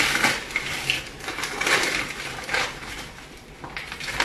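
A bag of frozen raspberries crinkling and rustling as the berries are shaken out of it into a plastic chopper bowl, with the soft knocks of the frozen berries landing, in irregular bursts.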